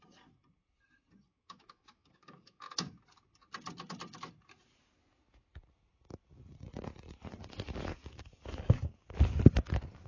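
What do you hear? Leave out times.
Small plastic clicks and rattles as a replacement tray pickup roller is handled and pushed onto its shaft in an HP PageWide printer's tray bay.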